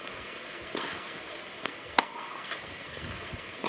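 Tennis ball struck by racquets and bouncing during a rally on an indoor hard court: a few sharp pops spaced one to two seconds apart, the loudest about two seconds in.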